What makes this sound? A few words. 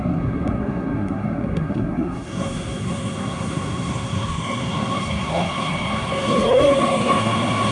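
electric train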